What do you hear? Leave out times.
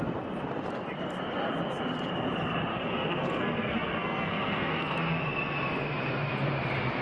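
Military jet aircraft flying over in formation: a continuous jet roar.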